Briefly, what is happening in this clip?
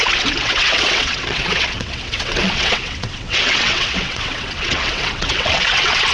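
Swimmers splashing and sloshing through pool water in repeated surges.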